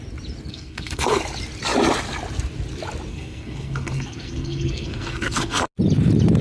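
Shallow water sloshing and splashing as a fish is handled in a mesh keep net at the water's edge, with two louder splashes about one and a half seconds in. After an abrupt break near the end, a louder low rumble.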